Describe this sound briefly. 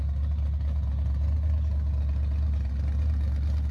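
Fourth-generation Chevrolet Camaro drag car's carbureted engine idling loud and steady at close range, its exhaust pulsing evenly, while the car rolls slowly past.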